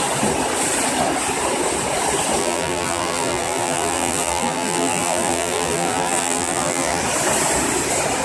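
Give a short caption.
Steady rush of flowing water, with a thin high hiss running above it.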